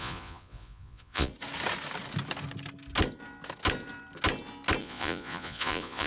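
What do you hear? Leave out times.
Pistol shots fired from inside a car's cabin through its windows. A few single shots come first.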